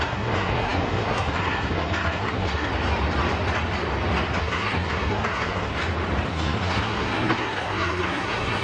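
Big Thunder Mountain Railroad's mine-train roller coaster cars rumbling and clattering steadily along the track, a continuous low rumble with scattered clacks.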